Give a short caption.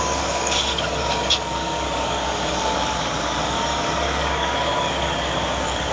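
Diesel farm tractors running under heavy load as a trolley piled high with sugarcane is hauled across the field, with a steady high squeal that wavers a little in pitch.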